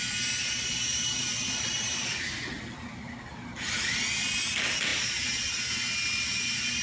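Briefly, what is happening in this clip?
Small electric rotor motors of an Air Hogs Axis 200 toy drone whining at high pitch.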